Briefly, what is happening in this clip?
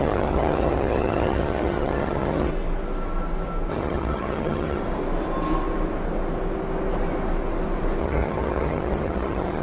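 A New York City Subway R62A train on the 1 line, loud running and wheel-on-rail rumble in an underground station.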